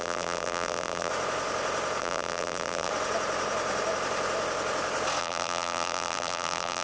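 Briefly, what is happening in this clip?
Tractor engine running at a steady speed.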